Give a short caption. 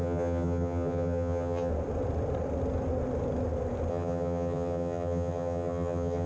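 Wind rumbling on a bicycle-mounted GoPro's microphone, mixed with the noise of bicycle tyres rolling on asphalt.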